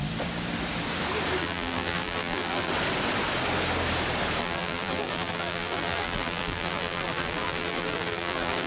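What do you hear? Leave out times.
Steady rushing hiss of floodwater being churned and sprayed as a car tows a wakeboarder through a flooded street.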